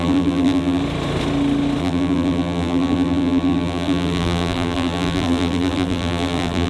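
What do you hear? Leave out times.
Cyclone Rake Commander leaf vacuum's engine running steadily at working speed, with a rush of air and leaves being sucked up through the hose.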